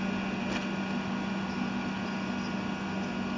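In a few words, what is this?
arc welder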